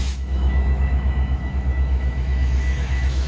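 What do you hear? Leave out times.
Metra commuter train running with a deep, steady rumble and a thin, steady high-pitched whine.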